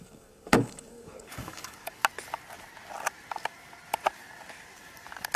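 Wooden frames in a beehive box being pried and shifted with a hive tool: a loud knock about a second in, then a run of sharp clicks and knocks, over a faint steady buzz of honey bees.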